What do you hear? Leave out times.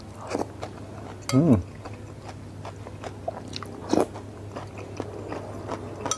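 Close-miked chewing and crunching of food.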